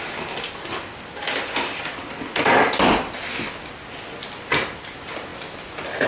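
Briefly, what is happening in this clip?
Scattered knocks, clunks and scrapes of drum sander parts and packing being handled and set down on a table-saw top.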